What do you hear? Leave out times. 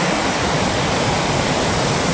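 Turbulent brown floodwater rushing and churning below a river barrage, a steady, unbroken rushing noise.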